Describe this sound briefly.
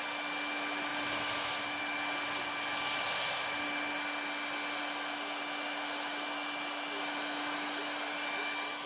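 Handheld hair dryer running steadily: a constant rush of air with a steady whine from its motor.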